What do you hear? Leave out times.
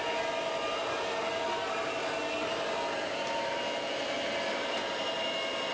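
A live noise-rock duo: heavily distorted electric guitar noise and amplifier feedback with drums, a dense, loud wall of sound. Held whining tones run through it.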